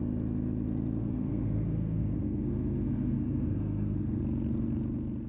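Harley-Davidson motorcycle's V-twin engine running loud and steady. The sound cuts off suddenly near the end.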